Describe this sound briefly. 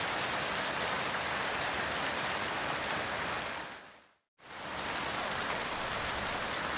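Steady rain pattering on leafy plants, an even hiss of falling drops.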